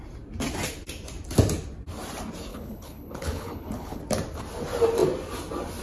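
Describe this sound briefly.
Cardboard being handled as a flat desk carton is opened: irregular rustling and scraping with scattered knocks and a few brief squeaky scrapes as the cardboard lid is slid and lifted off.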